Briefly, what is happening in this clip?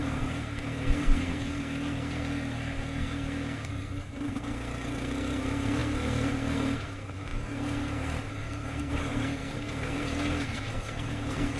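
ATV engine running steadily while riding over a rocky gravel trail, with scattered knocks and rattles from the stones and jolts.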